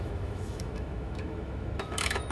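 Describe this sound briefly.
Ratchet wrench tightening the bolts of a conveyor precleaner's steel mounting bracket.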